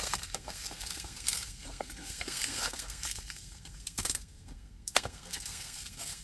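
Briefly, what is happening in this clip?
Packaging of a diamond painting kit crinkling and rustling as it is handled, in irregular bursts with short pauses.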